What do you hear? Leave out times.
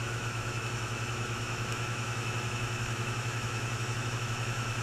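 Antique outboard motors running steadily at cruising speed on small aluminum boats: an even, unchanging engine drone over the rush of water past the hulls.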